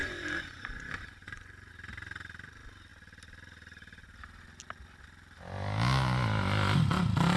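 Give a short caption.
Dirt bike engine heard from the rider's onboard camera, revving up and down again and again under load as it climbs a steep dirt slope, with occasional knocks.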